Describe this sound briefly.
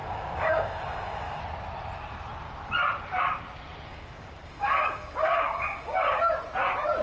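Rabbit-hunting dogs barking in scattered calls.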